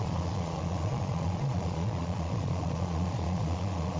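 Thick chicken stew boiling hard in a wood-fired iron pot: a steady, dense, low bubbling rumble.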